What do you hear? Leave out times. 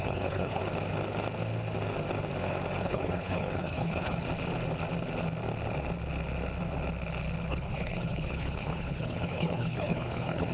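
Racing hydroplane's engine running steadily at speed, heard from on board, with the rush of water spray off the hull.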